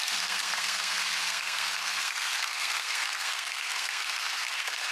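Theatre audience applauding steadily, a dense patter of many hands clapping.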